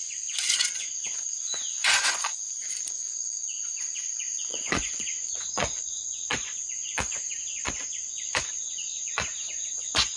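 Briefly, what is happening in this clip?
A hoe blade scraping and scooping loose soil into a hole around a wooden post.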